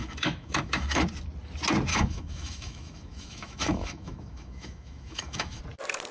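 Hard plastic knocks and clicks of a replacement radiator cooling fan and shroud being wiggled into its mounting slots behind the radiator, with the sharpest knocks about a second and about one and a half seconds in. The knocking stops abruptly about five and a half seconds in.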